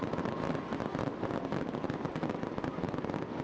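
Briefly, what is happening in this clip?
Fireworks display: a dense, continuous barrage of exploding shells and crackling, with many sharp pops packed closely together.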